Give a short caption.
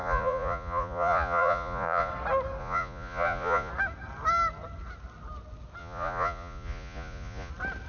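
A flock of Canada geese honking in many short overlapping calls.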